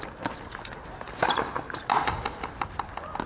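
Frontenis ball being played in a rally: two sharp cracks of racket on ball and ball on the front wall, about two-thirds of a second apart a little before halfway through, with fainter ticks in between.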